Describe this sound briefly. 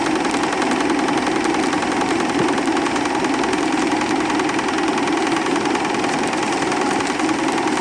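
Stuart Score model steam engine running steadily under steam, a continuous fast mechanical beat.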